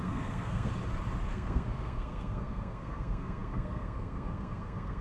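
Steady road noise of a car driving at speed, heard from inside the cabin: a low tyre and engine rumble with a faint steady whine above it.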